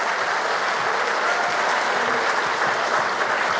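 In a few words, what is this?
applause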